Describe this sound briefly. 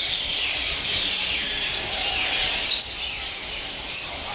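A large mixed flock of aviary cage birds, canaries, Java sparrows and budgerigars among them, chirping and twittering all at once in a dense, unbroken chorus. A low rumble comes and goes underneath.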